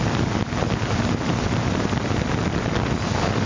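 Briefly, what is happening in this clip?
Hexacopter's six electric motors and propellers humming in flight.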